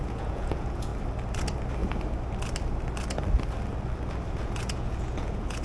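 Outdoor street ambience: a steady low rumble, like wind on the microphone, with scattered light ticks and crackles.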